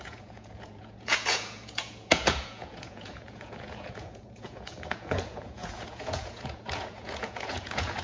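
Christmas wrapping paper being folded and pressed around a cardboard can, crinkling and rustling. There are a few sharp crackles about one and a half seconds in and a run of small clicks and rustles in the second half.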